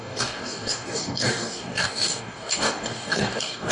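Scissors snipping through a paper sleeve pattern: a run of short, sharp snips at an uneven pace, about seven in four seconds, the loudest about one and a half seconds in.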